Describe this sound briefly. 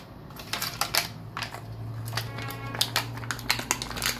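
Plastic backing sheet of self-adhesive rubber door bumper pads crinkling and clicking as it is handled and bent, a string of irregular sharp clicks.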